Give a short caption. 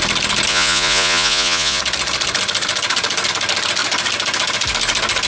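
Industrial cylinder-arm sewing machine stitching baseball glove parts, running fast and steady with a rapid, even clatter.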